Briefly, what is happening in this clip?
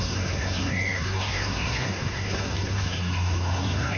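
Several small songbirds chirping and trilling.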